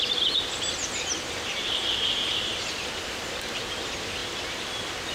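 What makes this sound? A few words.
bird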